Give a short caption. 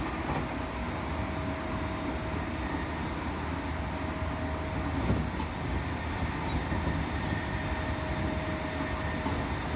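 JR E231 series electric train running at speed, heard from inside the car.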